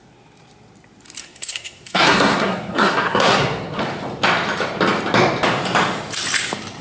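A storage unit's metal roll-up door being opened, rattling and clattering with sharp knocks, starting about two seconds in and turning louder and steadier right at the end.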